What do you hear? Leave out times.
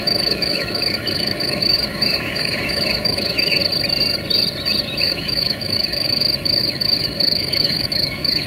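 Crickets chirping in a steady, rapid pulsing trill.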